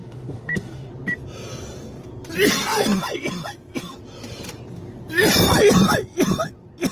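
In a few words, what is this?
cough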